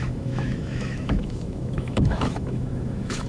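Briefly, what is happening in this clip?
Fishing reel being cranked and gear handled on a plastic kayak while a hooked fluke is brought to the surface: light scattered clicks over a steady low hum.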